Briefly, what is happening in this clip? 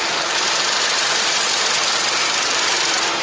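Iseki four-row combine harvester running as it cuts rice.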